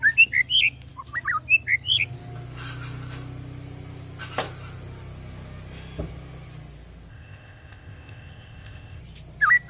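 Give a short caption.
White-rumped shama calling.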